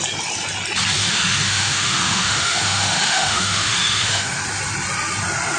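Chicken pakoda fritters deep-frying in hot oil in a pan, a steady sizzle and bubbling. It gets louder just over half a second in as more pieces of batter go into the oil.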